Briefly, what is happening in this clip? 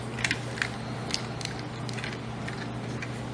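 Scattered plastic clicks and snaps from a Transformers Combiner Wars Dragstrip action figure as its parts are swung and pressed into place by hand, over a steady low hum.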